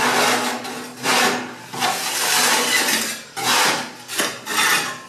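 Metal spatula scraping loose soot across the sooty top of a wood-burning stove in about six scraping strokes, with a longer stroke in the middle. The soot is being pushed toward the opening into the combustion chamber.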